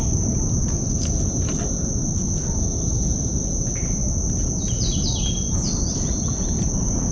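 A steady high-pitched insect drone from the mangroves over a low, even rumble, with a short run of bird chirps about four and a half seconds in and a few light clicks.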